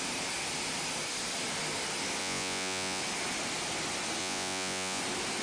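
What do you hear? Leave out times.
Brass rod straightening machine running: a loud, steady, hiss-like mechanical noise that holds even throughout.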